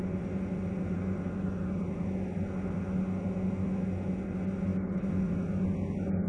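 Steady in-flight drone inside a KC-135R tanker's boom pod: engine and airflow noise with a constant low hum that does not change.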